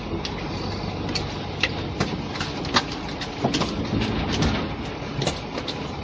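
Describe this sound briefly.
Scania G460 truck heard from inside the cab, its engine running steadily at low speed.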